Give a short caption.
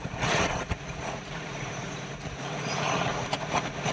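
Fire truck engine idling steadily with a low hum, under irregular knocks and short bursts of noise.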